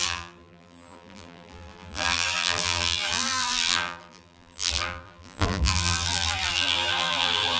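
Milwaukee Fuel cordless cut-off tool slicing through the sheet-metal base of an old furnace in bursts: a cut about two seconds in, a brief blip near the middle, and a longer cut through the last couple of seconds. Its whine dips and rises as the wheel bites into the metal.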